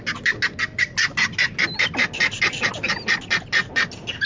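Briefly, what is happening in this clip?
Japanese macaques calling.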